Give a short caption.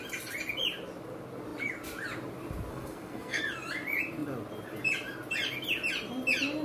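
Birds calling.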